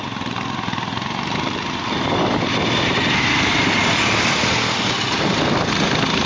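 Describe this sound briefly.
Motorcycle engine running under way on a gravel track, with wind and road noise on the mounted camera's microphone.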